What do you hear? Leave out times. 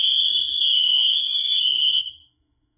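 Fire alarm test going off after a manual pull station is pulled.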